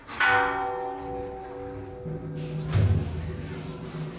Inside the temple drums and bells, Traditional Festivals, Mazu (goddess), Binaural recordings, Zoom H6+ Soundman OKM II